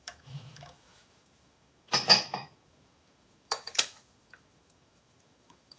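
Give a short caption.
Kitchen utensils being handled: a stainless steel spice grinder bowl, a wooden spoon and a glass measuring jug knocking and clinking.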